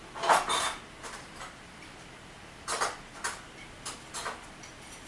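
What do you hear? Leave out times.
Irregular metallic clicks and clacks from a passing double-stack container train's wheels, often in close pairs, over a steady low hiss.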